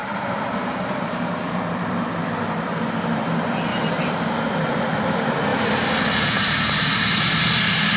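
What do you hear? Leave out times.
Cessna 208 Caravan's PT6A turboprop engine running on the ground.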